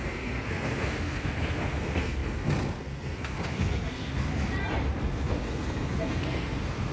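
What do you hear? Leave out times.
Passenger train running over the Pamban railway bridge, heard from an open carriage window: a loud, steady rumble of wheels on the rails with scattered irregular clicks.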